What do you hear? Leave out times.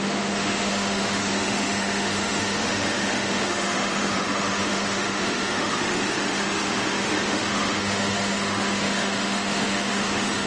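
Blanket slitting and cross-cutting machine running steadily: a constant loud mechanical din with a steady low hum underneath.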